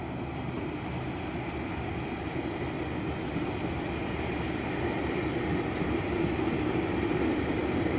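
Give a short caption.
GO Transit MP40 diesel locomotive pushing a six-car bilevel passenger train toward the listener.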